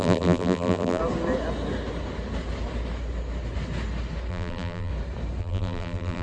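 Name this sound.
train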